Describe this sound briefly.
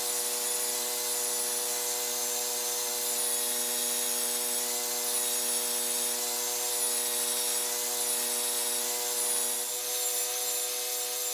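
Black+Decker handheld belt sander running steadily with a motor whine, an old sanding belt grinding forge scale off a steel piece down to bare metal. The whine dips slightly again and again as the steel is pressed onto the belt.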